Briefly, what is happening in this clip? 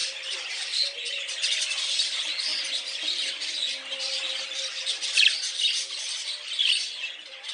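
Budgerigar chatter: a continuous, dense warble of chirps and squawks.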